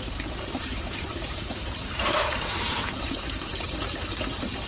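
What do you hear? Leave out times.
A steady rushing noise throughout.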